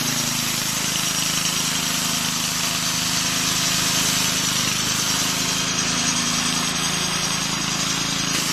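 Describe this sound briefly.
Small engine of a walk-behind radial-brush sweeper running steadily, with the rotating brush head scrubbing over asphalt. The engine pitch shifts up and back a couple of times as the load changes.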